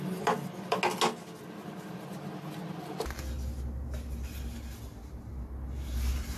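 A wooden slab handled on a wooden tabletop, giving a few sharp knocks about half a second in and again near the end, with quiet handling and rubbing between, over a steady low hum.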